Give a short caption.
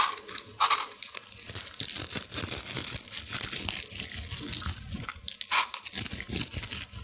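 Hands laying and pressing wet, sliced tomatoes onto puff pastry on parchment paper, making a long string of small, irregular wet clicks and crackles, with a pinch of salt sprinkled over them.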